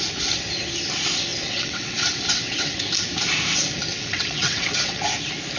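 Black bear cubs eating from a tub of greens and soft fruit: irregular wet smacking and small crunching clicks of chewing, with the sharpest click about three seconds in.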